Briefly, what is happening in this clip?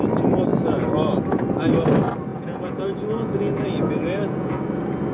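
Engine and road noise inside a small car's cabin while driving at steady speed.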